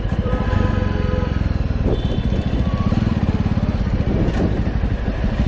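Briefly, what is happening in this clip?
Jawa 42 motorcycle's single-cylinder engine and exhaust running under way, heard from the rider's seat, its pitch falling and rising several times as the bike slows and accelerates in traffic.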